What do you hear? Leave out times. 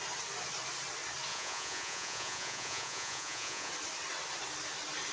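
Overhead shower running, its water falling in a steady hiss.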